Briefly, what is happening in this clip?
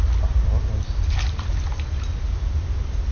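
Water sloshing and trickling over a steady low rumble.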